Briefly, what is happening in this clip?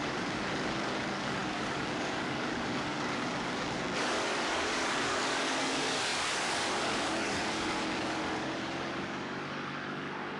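Engines of a nitro-burning fuel roadster and a twin-engine fuel dragster, running steadily at the starting line.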